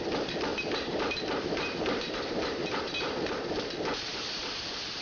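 Hammering on iron at a blacksmith's forge: a quick, uneven run of ringing metallic clinks, about three a second. About four seconds in it cuts to a steady rush of falling water.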